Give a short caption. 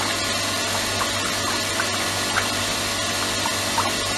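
Electric circulation pump of a degassing and microbubble-generating system starting up with a steady low motor hum, driving water out of a hose into a plastic tub with a loud rushing, bubbling splash and small pops.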